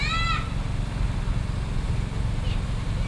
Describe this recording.
Kids play area, Pumps, School children's voice, Bird cry